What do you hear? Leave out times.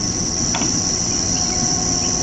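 Insect chorus trilling in a steady, unbroken high-pitched drone.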